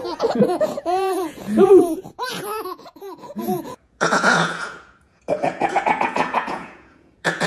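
Baby laughter. First a young child's voice in quick, repeated rising-and-falling squeals. Then, after an abrupt change about three and a half seconds in, three long, breathy, husky bursts of laughter.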